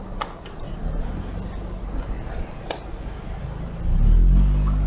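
A motor vehicle's engine passing close over steady road rumble. It swells to its loudest about four and a half seconds in. There are a couple of sharp clicks earlier.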